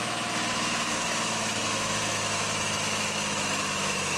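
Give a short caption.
John Deere tractor engine running hard under load while pulling a weight-transfer sled at a tractor pull.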